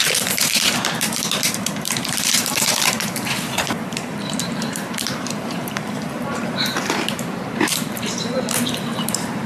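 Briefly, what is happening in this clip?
Foil chocolate-bar wrapper crinkling and rustling as it is torn open and peeled back.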